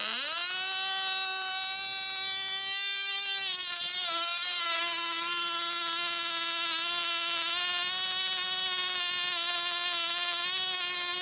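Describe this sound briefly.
Cox Tee Dee .010 glow engine.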